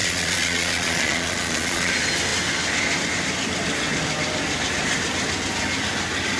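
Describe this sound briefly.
Amtrak passenger train's stainless-steel cars rolling past close by, a steady rumble with wheels clacking over the rail joints.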